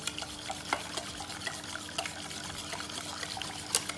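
Wire whisk beating milk and curd in a stainless steel bowl: steady liquid churning with frequent irregular clicks of the wires against the steel. The mixture is being beaten to a froth so that no lumps are left.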